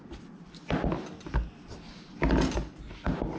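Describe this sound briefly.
A hand kneading a lump of roti dough in a stainless steel bowl: a run of irregular dull thumps as the dough is pressed and pushed against the bowl, with soft rubbing in between.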